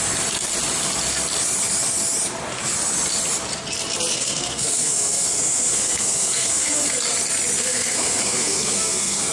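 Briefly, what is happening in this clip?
Aerosol spray-paint cans hissing in short bursts as graffiti is sprayed onto a wall.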